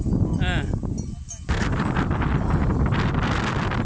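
Wind buffeting the microphone with loud low thumps, and a short wavering animal bleat just over half a second in. From a little under two seconds in, louder rustling and swishing of footsteps walking through tall grass.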